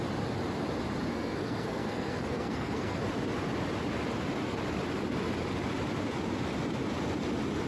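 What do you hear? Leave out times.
Mountain stream rushing over rocks.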